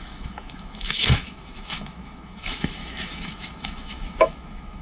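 Hook-and-loop fastening of a fabric wrist strap peeled apart once, a short tearing rasp about a second in, followed by faint rustles and small clicks as the strap is handled.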